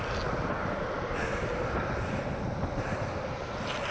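Steady rushing noise of a fast downhill longboard run: wind buffeting the rider's microphone mixed with the roll of the urethane wheels on asphalt, with no slide or impact standing out.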